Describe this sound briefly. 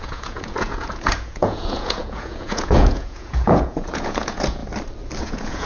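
White foam packing end-caps being pulled off a plastic-wrapped NAS unit: foam rubbing and plastic wrap crinkling, with foam blocks knocking down on the table.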